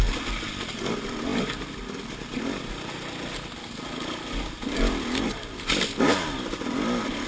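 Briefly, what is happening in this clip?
KTM enduro dirt bike engine running as it is ridden, the revs rising and falling with the throttle.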